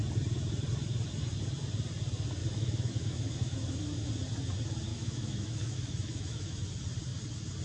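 Steady low rumble of a running motor, even throughout.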